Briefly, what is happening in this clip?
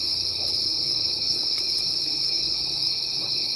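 Chorus of night insects such as crickets, a steady high-pitched trilling without pause.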